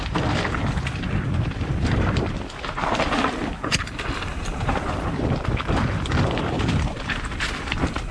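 Mountain bike riding over rough, rocky ground: wind rumbling on the microphone, with rattles and knocks from the bike throughout.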